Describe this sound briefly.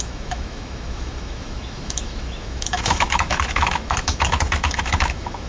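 Typing on a computer keyboard in several short bursts of rapid key clicks separated by pauses, with a few single clicks between, over a low steady hum.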